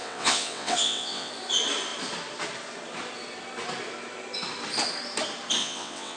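Boxing gloves smacking into focus mitts, a series of sharp smacks at irregular intervals, with short high squeaks between the punches.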